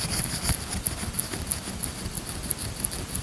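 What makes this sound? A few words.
face massage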